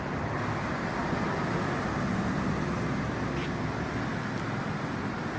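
Steady motor-vehicle noise: a low engine hum under traffic noise.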